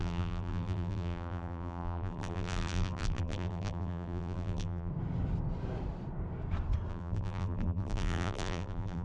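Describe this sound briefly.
Scraping and rustling of a climber's body and clothing against granite while squeezing up a narrow crack, with climbing gear clinking now and then.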